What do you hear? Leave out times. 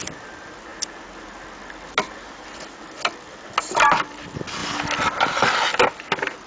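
Scattered light clicks and knocks from an old gramophone's tone arm, cabinet and soundbox being handled.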